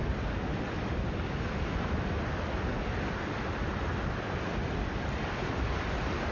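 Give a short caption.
Choppy bay waves breaking and washing over a rocky shoreline.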